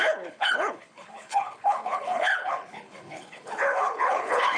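A group of small dogs barking and yipping, several at once: quick arching yelps in the first second, fewer in the middle, then a dense overlapping chorus from about three and a half seconds in.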